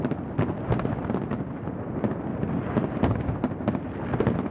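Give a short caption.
Aerial fireworks shells bursting in a dense, continuous barrage: many overlapping bangs and pops with no pause between them.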